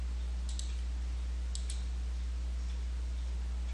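Computer mouse clicking twice, about a second apart, each click a quick double tick of press and release, over a steady low electrical hum.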